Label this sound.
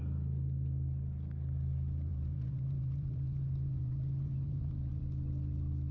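motor hum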